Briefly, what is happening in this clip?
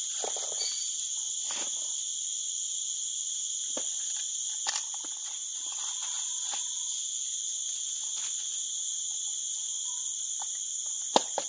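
Steady, high-pitched shrill chorus of forest insects, with a few sharp clicks or knocks scattered through it.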